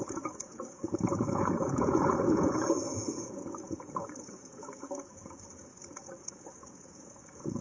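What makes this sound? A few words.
scuba bubbles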